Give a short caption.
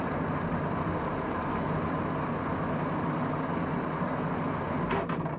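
Axelson lathe's geared 24-speed headstock running at about 150 RPM, a steady dense gear whir with a low hum, its spindle driven forward again through the reversing clutch.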